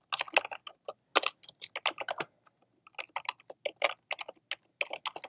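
Typing on a computer keyboard: quick runs of keystrokes that begin under half a second in, with a short pause about halfway through.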